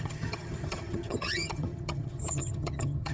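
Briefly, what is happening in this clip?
Clock ticking steadily over a low, even hum of room tone.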